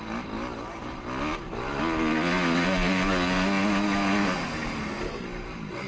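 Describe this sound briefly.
Honda CRF250R's single-cylinder four-stroke engine revving up and dropping back again and again as the bike is ridden hard around a motocross track, with a few sharp knocks along the way.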